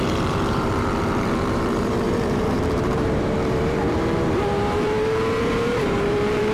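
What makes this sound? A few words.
motorcycle engine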